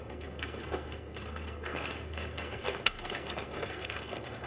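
Close-up chewing of crunchy fresh kimchi: a quick, uneven run of small crisp crunches, with one sharper crack about three seconds in.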